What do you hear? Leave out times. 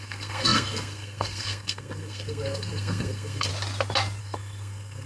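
Shotgun being handled and readied at the stand.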